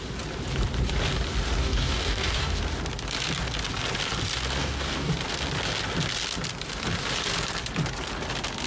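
Heavy rain pelting the roof and windshield of a moving car, heard from inside the cabin: a dense, continuous patter of drops over a steady low rumble.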